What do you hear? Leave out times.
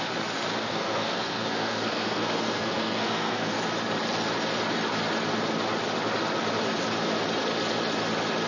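Steady engine and rotor noise of a news helicopter heard from inside its cabin.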